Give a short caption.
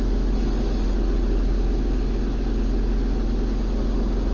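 Car engine heard from inside the cabin, idling steadily while stopped.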